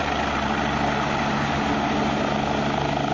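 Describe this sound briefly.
Helicopter landing on a helipad.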